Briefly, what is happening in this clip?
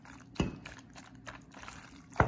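A spatula stirring cooked penne and minced-meat sauce in a stainless steel pot: wet squelching of the pasta, with irregular sharp knocks of the spatula against the pot.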